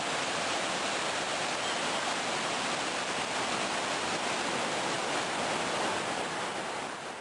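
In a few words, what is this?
river rapids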